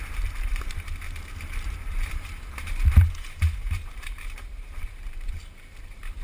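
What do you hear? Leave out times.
Downhill mountain bike descending a rough dirt trail: wind buffeting the camera microphone and a steady tyre-and-frame rumble, broken by a few sharp knocks and rattles as the bike hits bumps.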